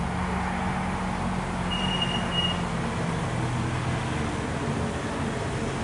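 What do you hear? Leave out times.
Diesel locomotive hauling a passenger train at speed toward the listener, its engine running under load.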